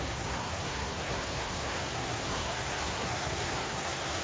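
A steady, unbroken rushing noise that stays even in level and shows no distinct events.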